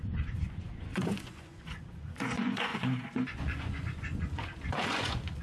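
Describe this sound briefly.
Plastic milk crates and buckets thrown out of a chicken coop, landing one after another with hollow plastic clattering thumps on straw-covered ground, about half a dozen times. Ducks quack in between.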